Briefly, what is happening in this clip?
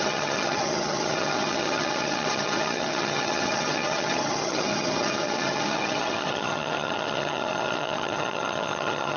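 Manual metal lathe running with a hand-ground high-speed-steel trepanning tool cutting a face groove: a steady machine whine of several fixed tones over cutting noise.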